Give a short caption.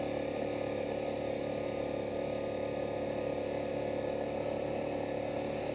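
Yamaha Grizzly ATV's single-cylinder four-stroke engine running steadily under way.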